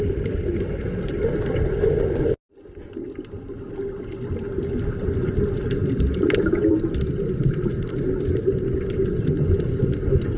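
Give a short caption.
Underwater ambience picked up by a camera below the surface: a steady, muffled water rumble with a low hum and scattered faint clicks.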